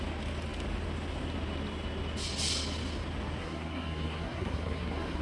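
Steady low electrical hum with a fan-like noise from the soldering bench, with one short hiss about two and a half seconds in.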